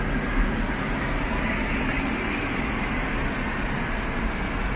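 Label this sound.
vehicle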